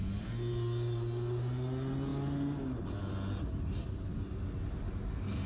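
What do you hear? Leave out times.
Lambretta two-stroke racing scooter engine under hard throttle.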